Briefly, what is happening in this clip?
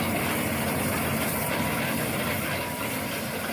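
Narrow-gauge steam tank locomotive 99 608, a Saxon IV K, rolling slowly past at close range with steam hissing.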